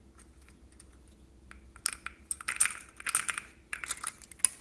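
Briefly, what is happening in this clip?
Hands handling small plastic containers and a plastic capsule ball with a small metal coil spring toy inside: scattered clicks and taps.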